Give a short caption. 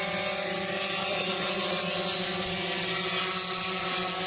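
Propellers of a DJI Phantom quadcopter drone buzzing steadily in flight.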